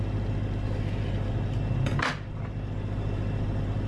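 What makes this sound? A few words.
knife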